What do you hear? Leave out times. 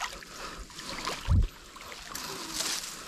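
Water splashing and sloshing as a small carp is brought in at the water's edge.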